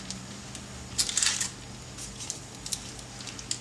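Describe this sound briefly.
Plastic piping bag crinkling as it is handled, in two short bursts.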